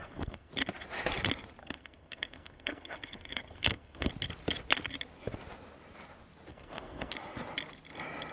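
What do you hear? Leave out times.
A hiker scrambling up rocky boulders: shoes scuffing and scraping on rock.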